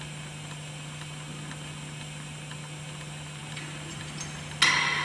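Steady low hum under quiet room tone, then near the end a single sharp metallic clink that rings on and fades over about a second.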